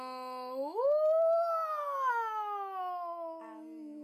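A boy imitating a whale call with his voice: one long, loud call that holds low, swoops up about a second in, then slowly slides back down.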